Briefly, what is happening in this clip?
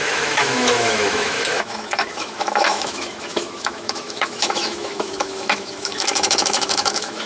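Small wooden jig blocks being handled and set together on a wooden workbench: a series of light knocks and clicks.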